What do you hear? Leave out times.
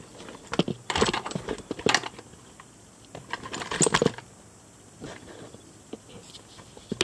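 Handling noise: short clinks, clicks and scrapes of hard objects being moved about.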